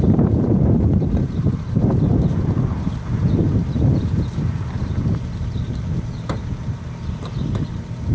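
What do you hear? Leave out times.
1992 Mazda MX-5 Miata's 1.6-litre four-cylinder engine idling steadily.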